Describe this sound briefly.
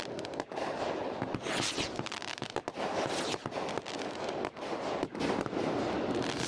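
Aerial firework shells bursting in quick succession: a dense run of sharp bangs over continuous crackling.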